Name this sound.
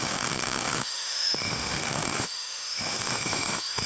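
angle grinder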